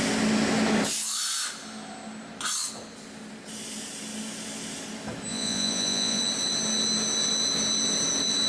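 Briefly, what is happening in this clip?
FICEP Valiant CNC beam drill line milling a structural steel beam with its direct-drive spindles.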